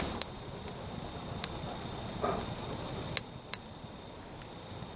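Campfire of dry sticks crackling: a few sharp pops at uneven intervals over a faint steady hiss.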